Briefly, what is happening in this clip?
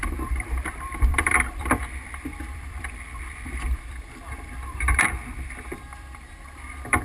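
Wind buffeting the microphone aboard a sailboat under way: a steady low rumble, with scattered sharp knocks and clicks from the boat, a few of them loud.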